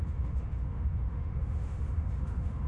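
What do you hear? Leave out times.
Interior noise of a Siemens S-103 (Velaro E) high-speed train running between stations: a steady low rumble with a faint whine and a few light clicks.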